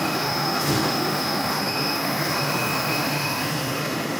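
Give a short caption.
Automatic seedling-tray drum seeder running, its vacuum blower giving a steady hiss with a high whine. A few faint clicks from the mechanism.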